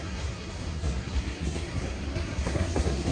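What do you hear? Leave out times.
Black tank cars of a Union Pacific oil train rolling past at close range: a steady rumble of steel wheels on the rails, with many small irregular knocks.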